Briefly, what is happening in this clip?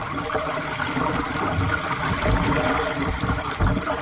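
Water washing and slapping against the hull of a small aqu@muse sailing dinghy under way through light chop.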